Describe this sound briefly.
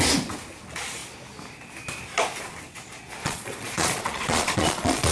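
Boxing-glove strikes landing on a hanging Title dummy bag, a series of sharp thuds.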